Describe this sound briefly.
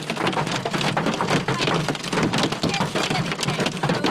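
Large hailstones hitting a car's roof and windshield, heard from inside the cabin: a dense, unbroken clatter of impacts. The hail is big enough to crack the windshield.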